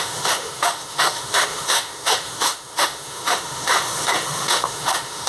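Hand-twisted pepper mill grinding black peppercorns, clicking about three times a second as the top is turned back and forth.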